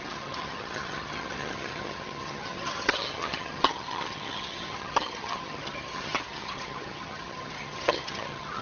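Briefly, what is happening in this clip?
A tennis rally.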